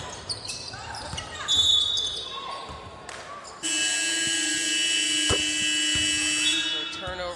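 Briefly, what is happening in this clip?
Basketball game sound in an arena: a ball dribbling and shoes on the hardwood.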